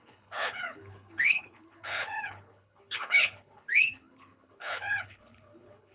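Animal calls: six short, loud, high-pitched calls, one every second or so, some falling and some rising in pitch.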